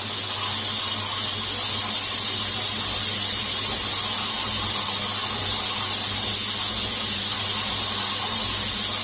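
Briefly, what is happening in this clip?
Front-loading washing machine pumping out its soapy wash water: a steady electric hum from the drain pump under a rushing hiss of water.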